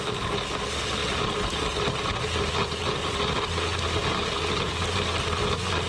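Countertop blender motor running steadily at high speed, liquefying pickerel scraps and water into a slurry, then cutting off abruptly at the very end.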